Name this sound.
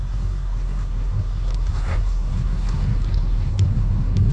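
vehicle engine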